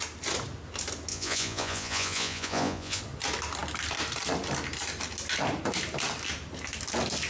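Adhesive tape being pulled off the roll and wound around a joint in a washing machine's plastic drain hose: a rapid, irregular crackle of tape peeling away, with clicks throughout.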